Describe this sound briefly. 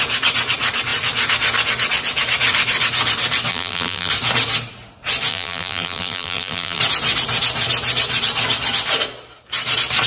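Coarse 36-grit sandpaper rubbed by hand in quick strokes along a wooden hammer handle, stripping its old shellac finish. The rasping runs in long stretches broken by five brief pauses.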